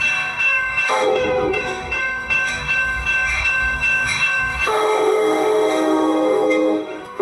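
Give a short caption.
Amtrak California passenger train's multi-chime horn sounding four long blasts as it departs.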